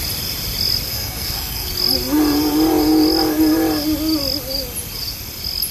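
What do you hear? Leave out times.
Wild savanna ambience.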